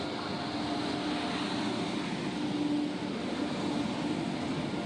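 WAP-7 electric locomotive rolling past close by, a steady hum over the noise of its wheels on the rails.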